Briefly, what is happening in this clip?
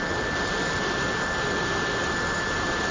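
Sky Cruiser 2400 model plane's electric motor and propeller whining at a steady high pitch, heard from the plane's onboard camera over rushing airflow that grows as it picks up speed.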